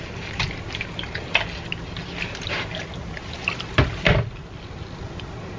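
Gloved hands working a raw, oil-slicked whole chicken on a metal sheet pan: small wet squelches and ticks, then two sharp knocks about four seconds in as the bird is turned over against the pan.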